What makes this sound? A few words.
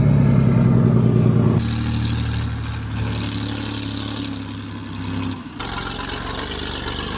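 truck engine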